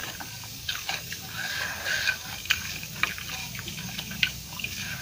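A hand mixing rice with potato curry and crumbled papadam on a steel plate: soft squishing with many small, irregular clicks and crackles.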